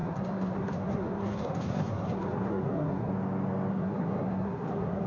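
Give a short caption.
A steady mechanical hum of several held tones, as from a motor or engine running, with a few faint clicks over it.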